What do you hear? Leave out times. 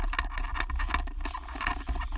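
Footsteps crunching and scraping over debris-strewn floors, with irregular clicks and rustling of gear close to a head-mounted camera, over a constant low rumble of handling noise.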